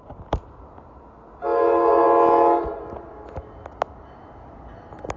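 NJ Transit Multilevel commuter train's horn sounding one blast of a little over a second, several notes together, as the train approaches.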